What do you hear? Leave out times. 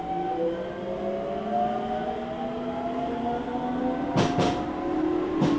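Hokuso 9100-series electric train accelerating: its inverter-driven traction motors give several tones that climb steadily in pitch together as it gathers speed.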